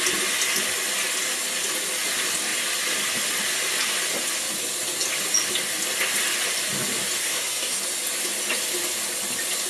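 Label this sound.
running water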